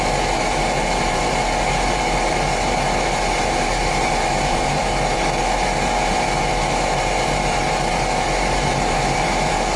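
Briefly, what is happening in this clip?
Electric power sander running with a steady whine, sanding the bilge.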